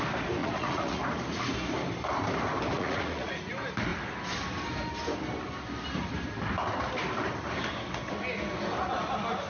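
Bowling alley: a bowling ball rolls down a lane with a continuous rumble, with a clatter of pins being struck about two seconds in and more pin crashes a few seconds later, over voices in the background.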